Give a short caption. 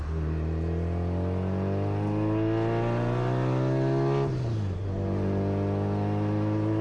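Honda Civic's engine heard from inside the cabin, pulling up through the gears.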